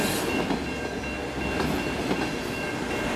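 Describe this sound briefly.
Freight train of auto rack cars on flat cars rolling past close by: a steady rumble with the clickety-clack of steel wheels over rail joints and scattered clanks. A grade-crossing bell rings with a steady high tone throughout.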